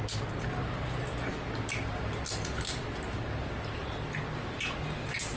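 Oyster eating: fingers pulling the meat from the shells and the mouth chewing, heard as scattered short clicks and smacks over a steady low hum.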